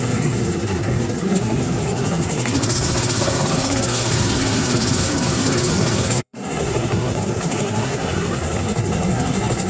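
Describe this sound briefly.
Engine of a motorized outrigger boat (bangka) running steadily under way, a loud, continuous knocking drone.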